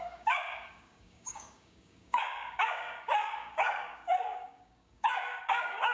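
A 12-week-old Rhodesian ridgeback puppy barking in short, high-pitched yaps, about a dozen in two quick runs with a brief pause in between. These are demand barks, begging for a rawhide that another dog is chewing.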